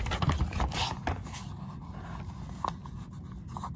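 Paperback book page being turned by hand: paper rustling and flapping for about a second and a half, then quieter, with a faint click later on.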